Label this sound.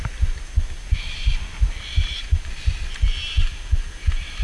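wind noise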